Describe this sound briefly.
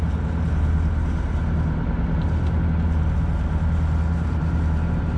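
A fishing boat's engine running steadily, a low, even hum with no change in pitch or level.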